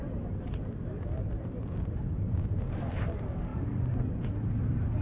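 Busy outdoor park ambience: a steady low rumble, with faint voices of people nearby now and then.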